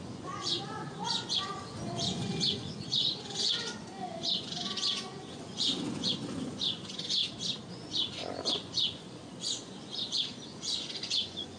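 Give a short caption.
Hens and chicks dust-bathing.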